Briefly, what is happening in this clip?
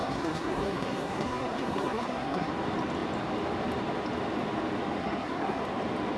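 A steady background hum and rush, even throughout.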